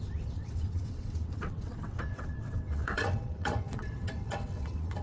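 Scattered faint clicks and a few sharp knocks, loudest about two and a half seconds in, from gloved hands working a motorcycle's old oil filter loose, over a steady low background rumble.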